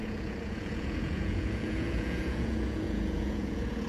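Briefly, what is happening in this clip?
Street traffic.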